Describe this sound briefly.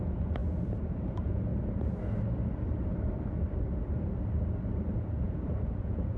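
JR West 321 series electric train running steadily at speed, heard from inside the front car: a continuous rumble of wheels on rail with a few sharp clicks along the way.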